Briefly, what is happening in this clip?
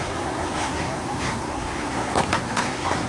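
Pool water lapping and sloshing as poodles paddle across a swimming pool.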